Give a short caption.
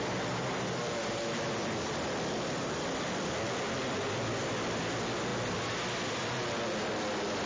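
A pack of outlaw racing karts running at racing speed. The engines make a continuous loud drone, with pitches that waver up and down as the karts pass.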